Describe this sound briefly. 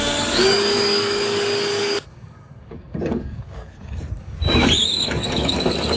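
Power drill drilling out the riveted mounts of a door lock actuator on a car's inner door panel, in two runs.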